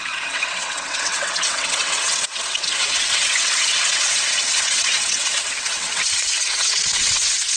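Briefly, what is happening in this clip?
Goose egg frying in hot fat in a cast-iron pan: a loud crackling sizzle.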